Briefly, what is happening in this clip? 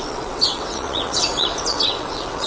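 Small birds chirping and twittering, quick high chirps in a dense overlapping stream, over a soft steady hiss of outdoor background noise.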